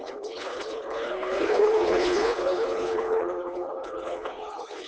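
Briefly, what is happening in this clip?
Scraping of wet concrete being hand-mixed and worked on a slab, in irregular strokes.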